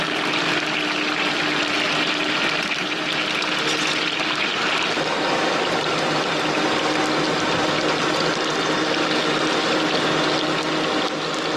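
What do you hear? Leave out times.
Stinky tofu blocks deep-frying in a wok of hot oil: a loud, steady sizzle and crackle of bubbling oil, with a faint steady hum underneath.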